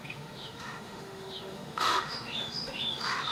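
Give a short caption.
Small birds chirping, with short high calls scattered throughout over a steady low hum.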